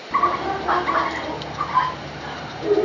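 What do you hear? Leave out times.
Shepherd-type dog whining and yipping in many short, high-pitched bursts, with a few sharp clicks of a training clicker.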